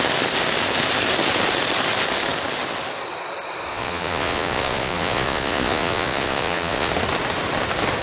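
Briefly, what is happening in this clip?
Steady rain falling, with insects trilling.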